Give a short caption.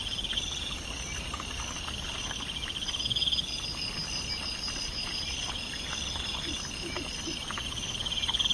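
Night insect chorus of crickets and katydids.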